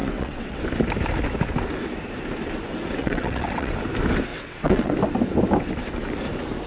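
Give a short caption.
Intense M16 downhill mountain bike running down a dirt trail, heard from the GoPro on the rider or bike: a continuous rumbling rattle of tyres, chain and suspension over roots and rocks, with scattered sharp clicks.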